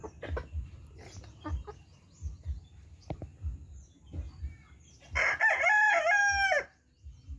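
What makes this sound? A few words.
rooster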